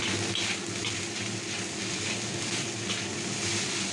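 Fried rice sizzling in a hot wok, just dressed with soy sauce, as a metal spatula stirs and scrapes it, with a sharp scrape every second or so over a steady hiss.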